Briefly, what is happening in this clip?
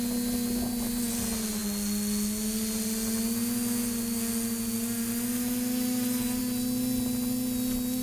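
The TBS Discovery quadcopter's brushless motors and propellers buzz steadily, heard from its onboard camera.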